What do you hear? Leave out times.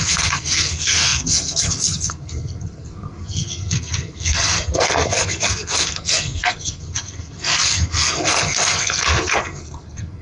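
Hands crushing and crumbling dried baking soda cylinders.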